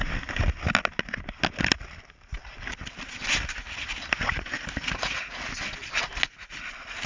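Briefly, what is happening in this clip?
Wind buffeting a handheld action camera's microphone, with irregular rubbing, scraping and knocks as the camera is handled and turned.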